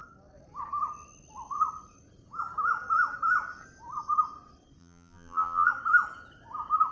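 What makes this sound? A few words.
parrot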